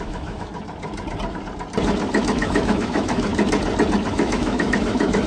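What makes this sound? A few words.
engine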